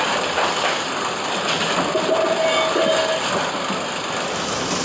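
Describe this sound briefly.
Wooden slats knocking and rattling against each other as a stack of them is stepped on and handled, with a few sharp knocks over a steady background hiss.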